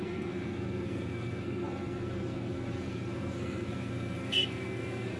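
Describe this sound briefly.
Heavy diesel-hydraulic machinery of a ship's deck excavator running steadily under load as it swings a full bucket of limestone.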